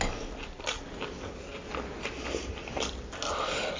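Close-miked eating by hand: chewing and wet mouth sounds, with irregular sharp, moist clicks as she works through a mouthful of rice, curry and fish.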